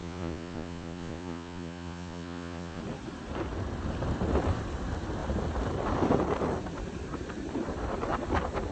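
Surf breaking and foam washing up a sandy beach, under strong wind buffeting the microphone as a constant low rumble. The waves swell louder from about three and a half seconds in.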